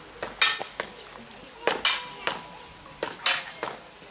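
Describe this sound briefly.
Sabre blades clashing metal on metal in a fencing drill.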